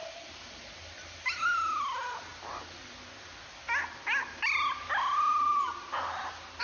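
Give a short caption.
Young puppy howling and whimpering.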